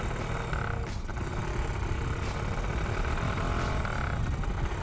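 Motorcycle engine running steadily while under way, with a heavy, uneven low rumble.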